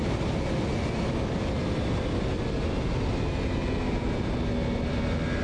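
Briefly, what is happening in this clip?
On-board sound of a four-cylinder superbike lapping a race track: the engine climbs in pitch under hard acceleration, with several quick upshifts where the pitch drops suddenly.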